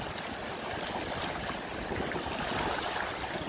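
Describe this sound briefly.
A mackerel school feeding at the surface: a steady patter of many small splashes, with wind noise on the microphone.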